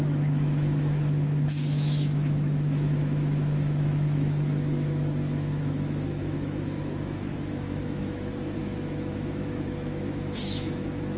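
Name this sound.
packing machine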